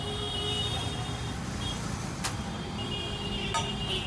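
A metal spatula clinks sharply twice against a large iron griddle while parathas are being turned, about two seconds in and again a second later, over a steady low rumble.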